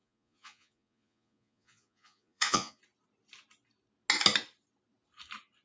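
Metal spoon scraping and clinking against a ceramic bowl while chopped salad is tossed: a handful of short scrapes with gaps between them, the longest and loudest a little past halfway.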